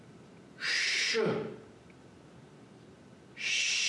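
A man twice exhaling a long breathy healing sound, a strong "shh" hiss that slides down into a low falling voiced tail, about a second in and again near the end: the "she" and "shui" breaths of the Tai Chi Chih six healing sounds.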